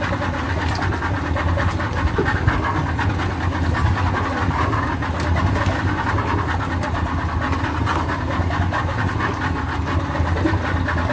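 Fishing boat's motor running steadily: a low, even hum with a fast regular pulse.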